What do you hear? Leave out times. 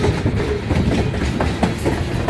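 Freight train of open-top hopper cars rolling past: a steady rumble with the wheels clicking over the rail joints, a continuous clickety-clack.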